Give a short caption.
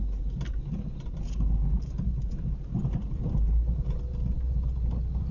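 Car driving slowly over a rough dirt road, heard from inside the cabin: a steady low rumble of engine and tyres, with frequent clicks, knocks and rattles from the bumps.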